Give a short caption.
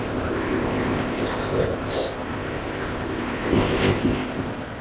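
Small surf breaking and washing up a sandy beach, with wind on the microphone.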